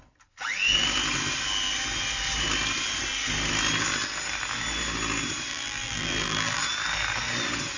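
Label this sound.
hand mixer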